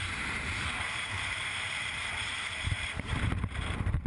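Wind rushing over a skydiver's camera microphone in freefall: a steady hiss that, about three seconds in, gives way to lower, gusty buffeting.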